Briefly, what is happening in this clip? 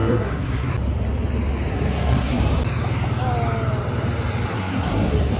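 Road traffic and wind on the microphone, a steady low rumble.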